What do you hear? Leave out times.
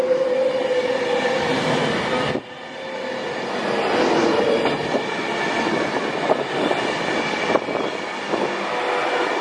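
Virgin Class 390 Pendolino electric train passing at speed with a steady whine that slowly rises and falls, and wheels clattering rhythmically over the rail joints.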